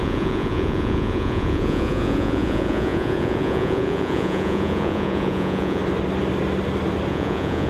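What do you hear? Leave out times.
John Deere self-propelled forage harvester chopping maize: the big diesel engine and chopping gear run steadily under load.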